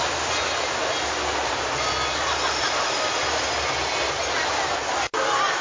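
Steady hubbub of a crowded city street: many voices mixed with traffic noise. About five seconds in, the sound cuts out for an instant and comes back.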